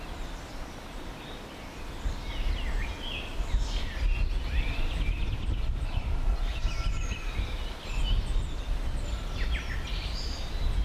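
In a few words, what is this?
bird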